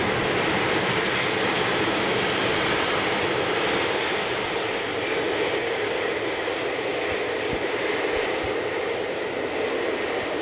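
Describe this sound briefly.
Freight train of tank wagons rolling past.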